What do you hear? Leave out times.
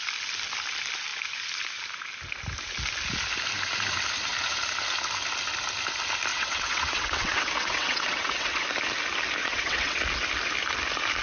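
Lamb ribs sizzling as they fry in hot fat in a large metal cauldron, with clicks and scrapes as the pieces are dropped in and turned with a metal skimmer.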